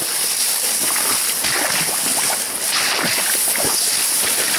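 Footsteps pushing through tall dry grass and stems: a steady rustle with irregular crackles and snaps.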